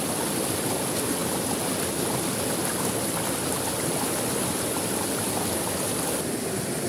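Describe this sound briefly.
Rushing water of a small forest waterfall and stream, a steady noisy wash.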